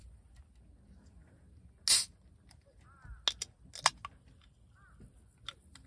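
A can of carbonated Kirin Hyoketsu lemon chuhai cracked open, with one short fizzing hiss about one and a half seconds in, followed by a few light clicks of the tab and can.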